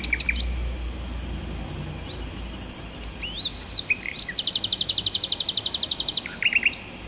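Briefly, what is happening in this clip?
A small songbird singing two phrases of short rising chirps.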